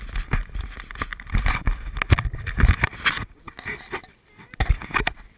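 Handling noise on the camera's microphone: irregular knocks, rubs and rustles as the camera is moved and touched, with a quieter gap a little past the middle.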